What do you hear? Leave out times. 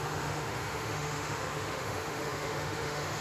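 Newly struck water well gushing, a tall jet of water and air blasting out of the borehole with a steady rushing roar, and a steady engine hum underneath.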